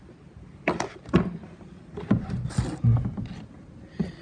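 Scattered clicks and knocks of hand tools against metal shock-absorber parts, with a short hiss about two and a half seconds in.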